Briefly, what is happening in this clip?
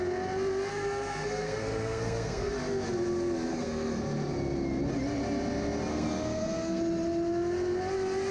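Late model stock car's V8 engine heard from inside the cockpit at race pace.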